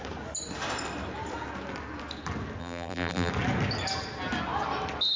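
Gymnasium crowd talk during a basketball game, swelling from about two and a half to four and a half seconds in, with a basketball bouncing on the hardwood floor. Short high-pitched squeaks come near the start and the middle, and a brief high tone sounds near the end.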